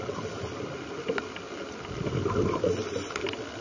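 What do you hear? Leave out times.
Underwater sound of scuba divers breathing through regulators.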